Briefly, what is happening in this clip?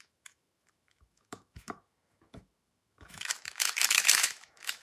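Plastic Square-1 puzzle being turned fast by hand.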